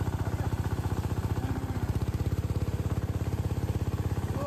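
Water-pump engine running with a steady, rapid chugging as it pumps water out of a fish pond through a pipe.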